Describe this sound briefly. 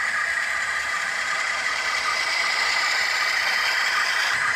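Model railroad freight train rolling past: a steady whir and clatter of the locomotive motor and wheels on the track.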